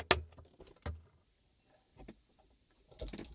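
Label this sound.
auger bit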